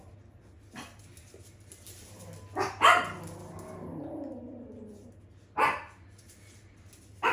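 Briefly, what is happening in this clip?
Small dogs playing tug-of-war with a toy: four sharp barks.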